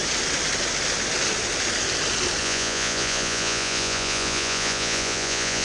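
Small mountain-stream waterfall splashing down over rocks into a pool: a steady rush of falling water.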